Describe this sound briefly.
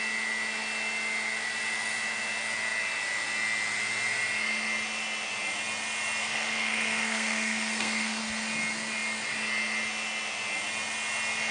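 Walkera HM 5G6-1 electric micro RC helicopter in flight: a steady high motor and rotor whine that wavers a little in pitch as it flies.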